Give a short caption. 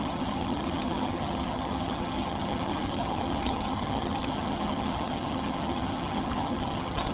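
Light metallic clicks and jingling of keys on a ring as a brass five-pin lock cylinder is handled with a small tool to press out its retaining pin and spring during rekeying, over a steady background hum.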